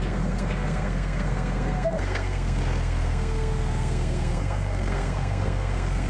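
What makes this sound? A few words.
excavator engine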